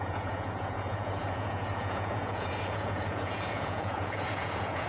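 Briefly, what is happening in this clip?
Korail Mugunghwa-ho passenger train approaching and passing at a distance, its running noise growing steadily louder.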